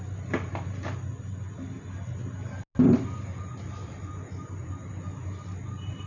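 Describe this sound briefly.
Sliced onions frying in hot oil on an iron tawa.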